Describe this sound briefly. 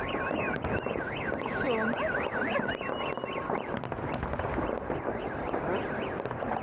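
Aerial fireworks display: a rapid, irregular run of bangs and crackling shell bursts.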